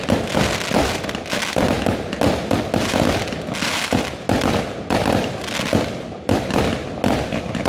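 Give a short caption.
Fireworks display.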